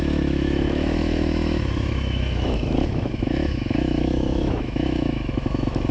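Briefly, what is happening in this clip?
Dirt bike engine being ridden hard on a motocross track, heard close up from the bike. The revs climb and drop again and again as the rider opens and closes the throttle through the gears.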